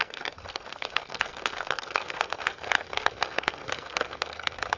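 Applause from a small crowd, the separate hand claps plainly distinct.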